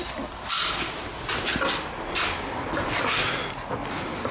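Metal parts knocking and clinking, about half a dozen short, sharp strikes over a few seconds, as a piston and connecting rod are worked out of a BMC A-series engine block and handled.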